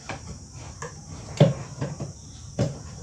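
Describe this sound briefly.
Irregular metallic clicks and knocks from the metal parts of a ceiling fan and hand tools being handled during repair.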